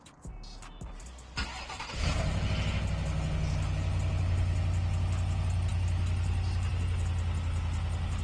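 2020 Chevrolet Silverado Trail Boss's 6.2-litre V8 cold-started by remote through its stock exhaust and muffler: a brief crank about one and a half seconds in, then it catches and settles into a steady idle.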